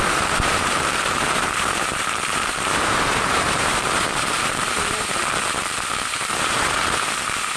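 Shredded cabbage, carrot and peas sizzling loudly in hot mustard oil in an aluminium kadai, just added to the pan: a dense crackling hiss that eases a little toward the end, with one sharp tick under a second in.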